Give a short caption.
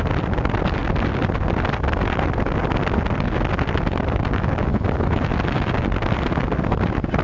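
Outboard motor running on a fishing boat under way, with wind buffeting the microphone and water rushing past the hull: a loud, steady noise.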